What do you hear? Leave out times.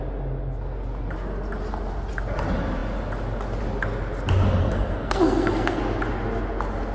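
Table tennis rally.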